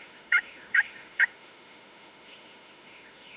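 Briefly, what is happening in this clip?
Wild turkeys yelping.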